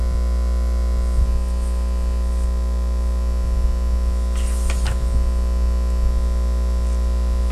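Steady electrical mains hum on the recording, with a brief faint noise about four and a half seconds in.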